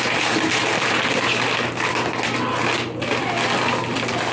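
Shiny metallized plastic snack bag crinkling as it is pulled open and handled, a dense run of small crackles.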